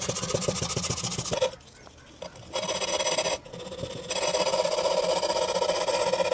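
Sandpaper rubbed quickly back and forth along the cut edges of aquarium glass panels, a rapid rasping scrape, to take off the sharp edges. The rubbing stops briefly twice, then goes on more steadily.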